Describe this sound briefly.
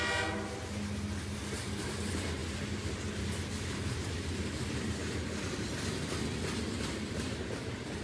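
GE AC4400CW diesel locomotive's air horn sounding in long blasts as the train approaches and passes.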